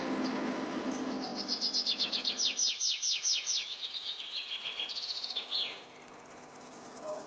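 A bird calling: a rapid run of falling high chirps, about five a second, starting about one and a half seconds in and lasting about four seconds. The sound drops almost to silence after about six seconds.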